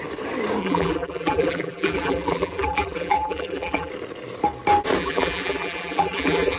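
Pork leg pieces and spices being stirred in a cooking pot with a spoon, with repeated irregular clinks of the spoon against the pot over a faint sizzle.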